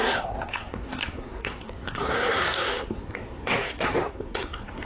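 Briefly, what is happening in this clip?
Close-miked eating of snails in curry: chewing and sucking the snails, with many small clicks of the shells being picked up and handled.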